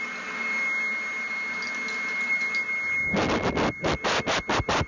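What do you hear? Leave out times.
1997 Kirby G5 upright vacuum with a metal fan, running in blower mode: a steady rush of air with a high, even whine.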